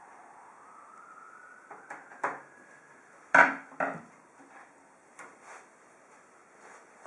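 Scattered light clicks and knocks of a Phillips screwdriver and screws being handled at the steel back panel of a PC case. The loudest knock comes about three seconds in, as the screwdriver is set down on the wooden desk.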